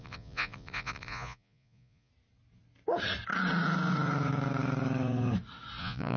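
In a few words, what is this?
dog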